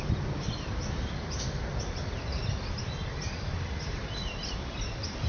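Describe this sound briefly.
Outdoor background of many short bird chirps scattered over a steady low rumble.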